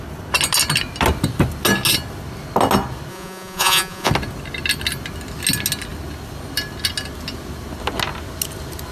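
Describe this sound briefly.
Allen wrench turning a screw into a metal mounting bracket on the fan assembly's black tank. Scattered metallic clicks and knocks come first.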